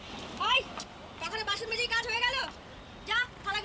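A high-pitched raised voice speaking in short phrases, over a steady background of street traffic noise.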